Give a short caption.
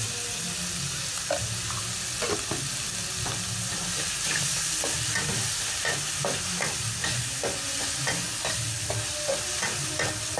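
Minced pork, garlic and green onion sizzling in a metal wok while a metal spatula stirs and scrapes through them. Short clicks of the spatula against the pan come now and then.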